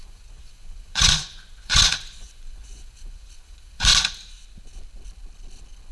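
Airsoft guns firing three single sharp shots, two close together about a second in and a third about two seconds later, each with a short echo off the bare concrete walls.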